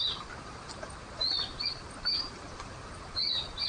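Squirrel calling to its companions: about six faint, short, high chirps, mostly in pairs, each dropping slightly in pitch.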